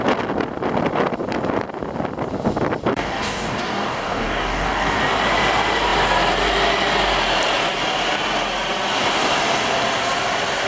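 Uneven rumble and rattle heard inside the upper deck of a Scania UNVI Urbis CNG double-decker bus on the move. After an abrupt cut the same bus is heard from the kerb pulling away from the stop: a low engine hum and a faint whine that rises and falls, over steady traffic noise.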